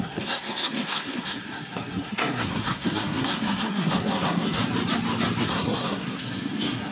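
A steel blade scraping along a wooden stick by hand in quick, repeated strokes, shaving the wood down.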